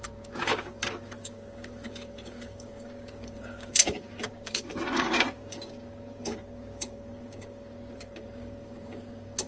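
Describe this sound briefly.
Scattered clicks, taps and knocks of hands handling and fitting a refrigerator's finned evaporator coil.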